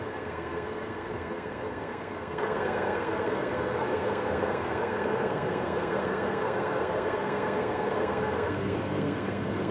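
Steady machine hum with several steady tones, like ventilation fans and air-handling equipment running in an indoor grow room; it steps up a little in level about two seconds in.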